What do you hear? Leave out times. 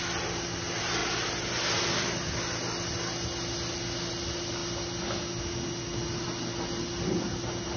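Pressure washer running with a foam cannon spraying soap onto a boat hull: a loud hiss of spray over a steady motor hum.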